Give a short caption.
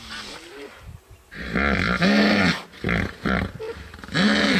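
Hippopotamus wheeze-honk call: a run of short, rhythmic pulses.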